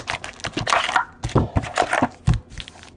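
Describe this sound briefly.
Trading-card box and packs being torn open by hand.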